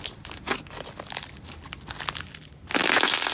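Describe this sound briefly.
Thick glossy semi-floam slime packed with beads and foam chunks, worked by hand.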